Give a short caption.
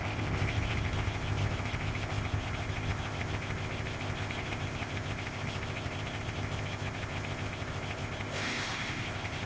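Gweike LC1390N CO2 laser engraver running as its head scans back and forth over plywood: a steady low hum with a fast buzz from the moving head.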